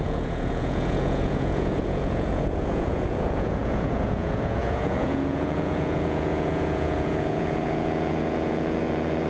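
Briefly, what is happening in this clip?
Paramotor engine running during flight.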